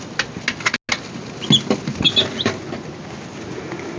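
One-week-old Brahma chicks: scattered short clicks and rustles from their feet and beaks in grass-clipping bedding, with a few short high peeps about halfway through that are the loudest sounds.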